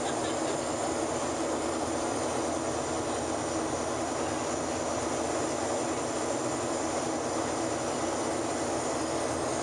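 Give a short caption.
Steady cabin noise inside a Boeing 737-800 climbing after takeoff: the rush of air along the fuselage and the drone of its CFM56 turbofan engines, with a constant hum and no change in level.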